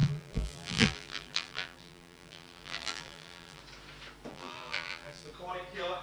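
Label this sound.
voices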